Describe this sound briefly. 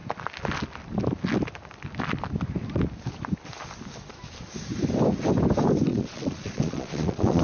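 Footsteps through grass and gravel as someone walks around a parked pickup whose engine is off.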